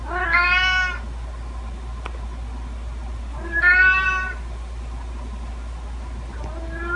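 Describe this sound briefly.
Domestic cats meowing.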